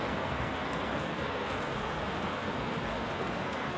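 Heavy rain pouring steadily, an even, dense hiss of drops on a flooded street.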